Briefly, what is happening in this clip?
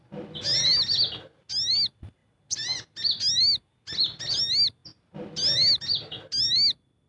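Sunbirds (sogon and konin) calling in a bird-lure recording: fast runs of high, thin chirps, each note curving up in pitch.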